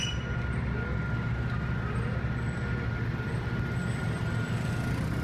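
Heavy diesel engine running steadily at idle, with a low rumble and a faint steady whine over it. A brief high-pitched squeak comes near the start.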